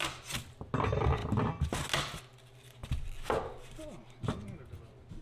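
Rigid foam insulation being worked loose and lifted from between wooden roof rafters: about five sharp knocks of foam against wood, with scraping and rustling between them.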